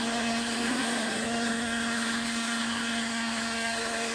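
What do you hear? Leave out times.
Radio-controlled model helicopter's glow (nitro) engine and rotors spooling up.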